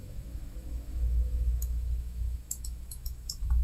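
A few faint computer mouse clicks, a couple about two seconds in and a handful more shortly after, over a low steady hum.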